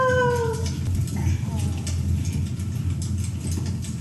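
A toddler's long, high-pitched squeal that slides slowly down in pitch and ends about a second in.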